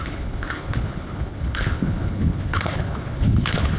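Slalom skier's skis scraping across the snow at each turn, short strokes about once a second that grow louder as the skier nears, over a low wind rumble on the microphone.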